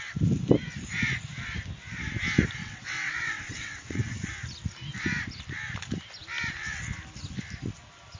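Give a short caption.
Birds calling over and over in runs of short, wavering notes, with irregular low rumbles underneath.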